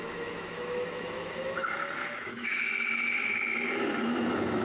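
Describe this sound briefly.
CNC lathe spindle running with a whine that rises steadily in pitch.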